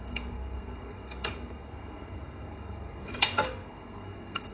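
White steel tube frame parts of an IKEA ADDE chair clinking and knocking together as they are handled and fitted: a few light clicks, then two sharper metallic knocks about three and a half seconds in, the second ringing briefly.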